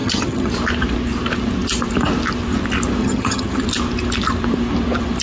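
A person chewing food close to the microphone: faint, irregular small clicks and mouth smacks, a dozen or so across a few seconds.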